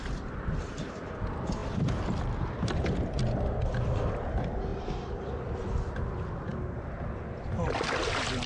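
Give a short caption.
Outdoor sound on a fishing kayak: wind rumbling on the microphone and water sloshing against the hull. Scattered light clicks and a few knocks come from rod and reel handling.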